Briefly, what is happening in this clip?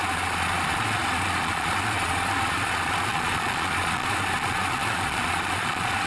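Steady low drone of an aircraft in flight with a constant rush of wind, picked up by a camera mounted on the wing.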